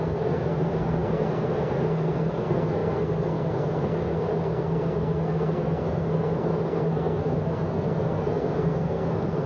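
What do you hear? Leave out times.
Steady, loud mechanical drone with a constant low hum that holds the same pitch and level throughout.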